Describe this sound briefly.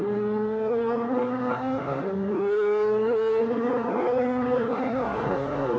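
C8 Corvette Z06's 5.5-litre flat-plane-crank V8 under hard track driving.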